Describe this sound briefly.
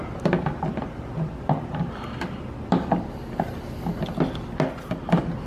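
Hard plastic clicking and knocking as the rear cover of a BMW E90 headlight housing is handled and pressed back onto the housing.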